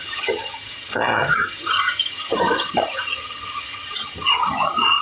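A metal spatula stirring and scraping watery curry in a karahi just after water has been poured in. There is a loud clank about a second in and a sharp clink near the end.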